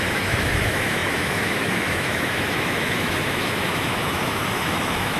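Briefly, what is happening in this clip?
Overflow water from a full reservoir running shallow and fast over rocks: a steady rushing stream.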